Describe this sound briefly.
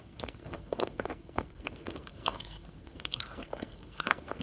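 Close-miked crunching and chewing of chalk and clay-chalk pieces in the mouth: a dense stream of small crackles and crunches.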